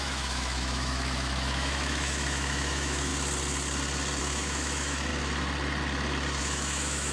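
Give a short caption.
Compact diesel tractor engine running steadily while it drives a tractor-mounted air-blast orchard sprayer, whose fan adds a steady rushing hiss of blown air and spray.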